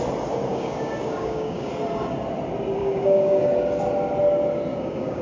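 Inside a Bombardier MOVIA C951 metro car running on the line: a steady rumble of wheels on track, with several whining tones from the traction motors that step and shift in pitch as the train slows for the next station.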